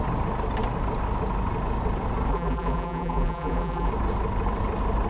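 A RIB's outboard motor running steadily at low speed, a low even hum with a faint regular pulse.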